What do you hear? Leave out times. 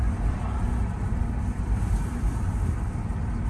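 Ford Transit van heard from inside the cabin.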